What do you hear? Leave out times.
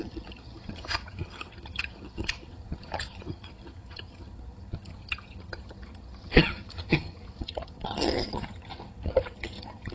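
Close-miked biting and chewing of sea snail meat: irregular wet smacking and crunching mouth sounds.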